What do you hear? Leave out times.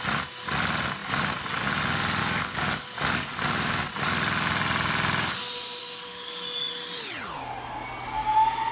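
A LEGO vacuum-powered inline-four engine, run by vacuum cleaner suction through a hose, clatters in quick regular beats with a steady hum under it while a hand holds its wheel back.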